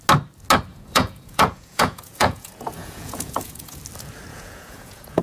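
Hammer blows on wood: a run of about seven hard, evenly spaced strikes a little over two a second, then a few lighter knocks and one more blow near the end. A wedge is being driven in to hold the bent beam shelf timber in place against the frames.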